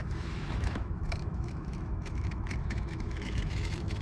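Knife cutting and scraping through a sheepshead as it is filleted: a run of short, scratchy crackles and scrapes over a low, steady rumble.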